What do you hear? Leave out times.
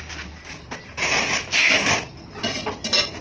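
Steel mason's trowel scraping and clinking on wet mortar and ceramic tile.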